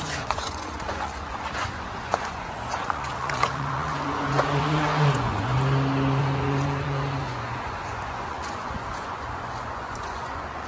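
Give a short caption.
Steady freeway traffic noise, with scattered footsteps and small knocks from walking across a yard.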